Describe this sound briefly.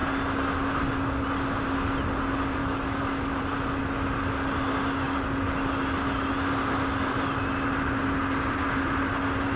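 Jet ski engine running at a steady pace, a constant drone with an even rushing noise over it.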